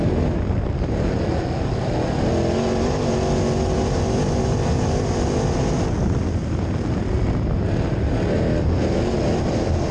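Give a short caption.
A crate late model's V8 engine under race power, heard from inside the cockpit.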